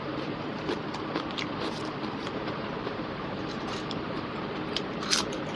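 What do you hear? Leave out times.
Close-miked eating sounds: a person chewing rice and chicken curry eaten by hand, with scattered small mouth clicks and smacks over a steady hiss.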